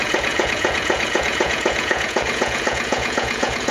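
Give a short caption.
Russell Newbery RD1 single-cylinder stationary diesel engine running steadily, with a fast, even beat.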